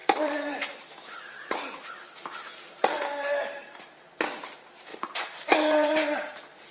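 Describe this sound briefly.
A tennis rally.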